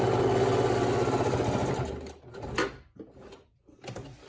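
Domestic sewing machine running at speed, zigzag top-stitching elastic onto stretch Lycra at a leotard leg opening; the machine stops about two seconds in. A sharp click follows, then light handling noises.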